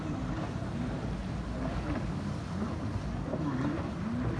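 Wind rumbling steadily on the microphone outdoors.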